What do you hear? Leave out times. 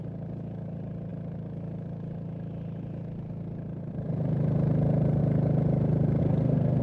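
Royal Enfield Classic 350's single-cylinder engine running at a steady, even pitch.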